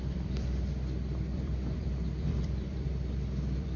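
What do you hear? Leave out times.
A steady low hum.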